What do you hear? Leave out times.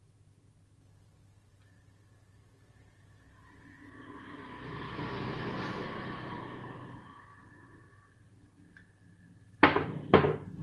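Handling noise as knit-gloved hands work a small screwdriver on the metal parts of a paracord survival bracelet: soft rustling and scraping.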